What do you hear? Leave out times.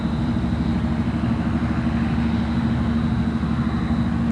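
John Deere combine harvester running steadily as it harvests wheat: a continuous engine and machinery hum, with a thin, steady high whine above it.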